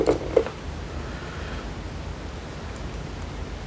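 A few light clicks of small metal lock parts being handled while pinning a lock plug: a quick cluster of clicks in the first half-second, then single faint ticks near the end.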